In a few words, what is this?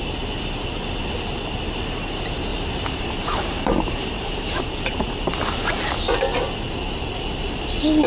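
insects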